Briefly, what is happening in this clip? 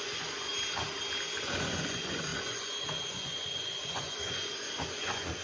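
Electric hand mixer running steadily, its beaters churning thick casting-investment slurry in a plastic tub, with the beaters knocking against the tub now and then.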